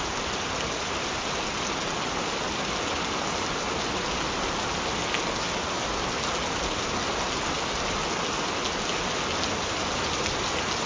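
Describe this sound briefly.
A steady, even hiss like falling rain, with faint scattered ticks and no change in level.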